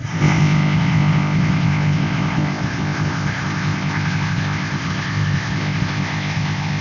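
Chevrolet Camaro Z28's V8 engine idling steadily with the hood open, an even low rumble.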